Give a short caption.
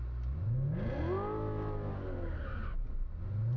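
Corvette Z06's V8 engine idling with a steady low rumble.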